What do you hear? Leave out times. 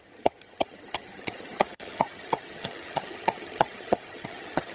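Knife chopping food on wood.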